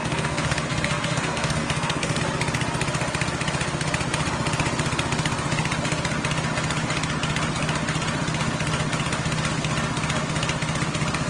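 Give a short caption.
Rice-husk grinding mill driven by its 6.5 HP single-cylinder petrol engine, running steadily while grinding husks into fine bran: a continuous engine drone with the rushing noise of the milling over it.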